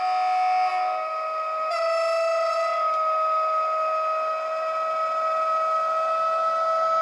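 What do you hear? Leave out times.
Model Taurus electric locomotive's factory-fitted DCC sound decoder playing through upgraded bass-enhanced speakers: a steady electric traction whine slowly rising in pitch as the loco runs.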